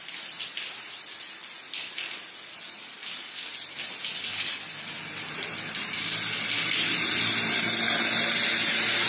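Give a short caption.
Steady rain with scattered drips.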